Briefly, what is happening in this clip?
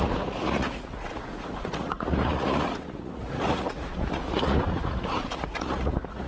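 Wind buffeting the microphone of a skier moving downhill, mixed with the rush and scrape of skis on snow that swells and fades with each turn.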